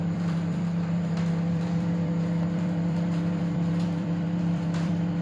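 Electrolux EMS3082CR microwave oven running on its combi setting (top grill plus microwave): a steady low hum with a few faint clicks.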